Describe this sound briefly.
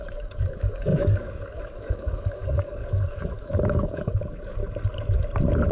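Muffled underwater noise picked up through a waterproof camera housing: a low churning rumble of moving water that swells and fades, with many scattered clicks and knocks.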